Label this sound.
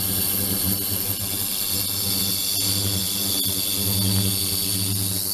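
ultrasonic tank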